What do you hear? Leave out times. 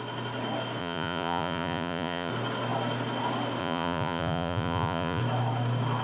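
Steady low machine hum of a deli workspace.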